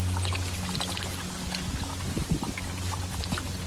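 Baby elephant suckling milk from a large feeding bottle, with many small wet clicks and slurps, over a steady low hum.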